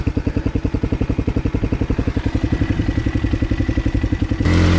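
Motocross bike engine idling with an even, rapid pulsing beat. Near the end it gives way abruptly to a louder, steady engine sound.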